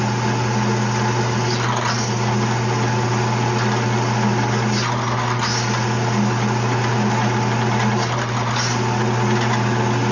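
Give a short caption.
Drill press motor starting and running steadily while a sharp 3/8-inch bit drills into 1/4-inch cold-rolled steel flat bar.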